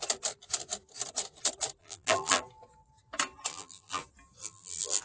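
Rapid, irregular metallic clicking and clinking, several clicks a second, as the clutch pressure plate is worked off the flywheel. A faint ringing note sounds around the middle.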